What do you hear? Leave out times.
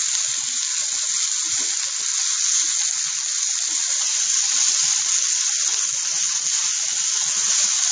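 Cut okra (bhindi) frying in hot oil in a nonstick pan: a steady high sizzle. It is stirred now and then with a wooden spatula, giving light scattered scrapes and taps.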